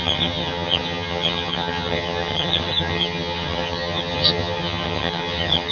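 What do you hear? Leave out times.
A brood of baby chicks peeping: many short, high-pitched peeps, scattered and overlapping throughout, over a steady low hum.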